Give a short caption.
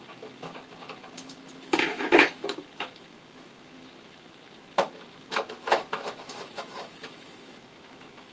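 Hand wire strippers clicking and scraping as the insulation is stripped from a white neutral wire: scattered small clicks.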